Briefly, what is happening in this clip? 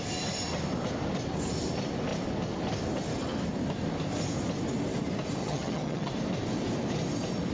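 A train running through the station with steady rumbling wheel and rail noise.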